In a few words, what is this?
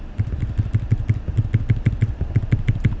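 keyboard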